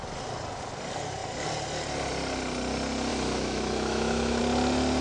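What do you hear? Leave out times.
Suzuki Gixxer SF 250's single-cylinder engine pulling up a steep climb still in third gear, labouring.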